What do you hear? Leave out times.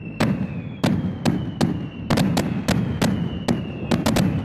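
Fireworks going off in a continuous barrage.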